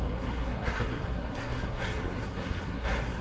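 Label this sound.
breathing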